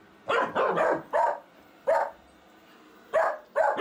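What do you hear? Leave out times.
Dog barking at a running robot vacuum cleaner.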